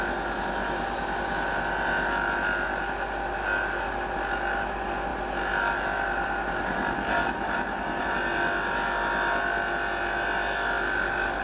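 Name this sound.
belt sander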